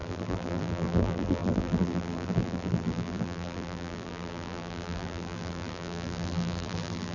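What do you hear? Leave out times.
Heavy rain pouring down, a dense steady hiss.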